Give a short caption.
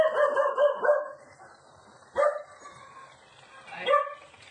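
An animal calling in short, sharp, pitched cries.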